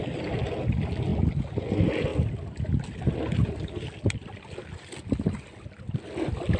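Wind buffeting the microphone over open water while a heavy wet bag net (togok) is hauled up over a wooden boat's side, with a couple of sharp knocks about four and five seconds in.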